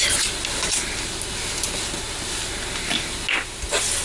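Light rustling of paper cut-outs and a few small clicks and taps from handling them and a small plastic glue bottle on a cutting mat; the sharpest tick comes about three and a half seconds in.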